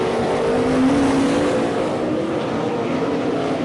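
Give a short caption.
Several 305 Racesaver sprint cars' V8 engines at race speed on a dirt oval, a pack of overlapping engine notes that rise and fall in pitch as the cars go through the turns and down the straights.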